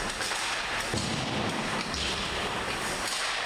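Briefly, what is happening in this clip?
Ice hockey on an indoor rink: a steady rushing of skates on ice and rink noise.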